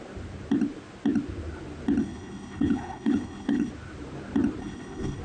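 About eight faint, irregularly spaced computer mouse clicks over near silence.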